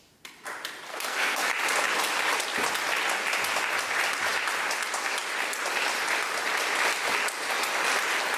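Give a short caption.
Audience applauding in a small concert hall: a few single claps.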